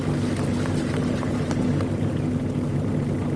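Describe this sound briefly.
Boat's outboard motor idling with a steady low hum.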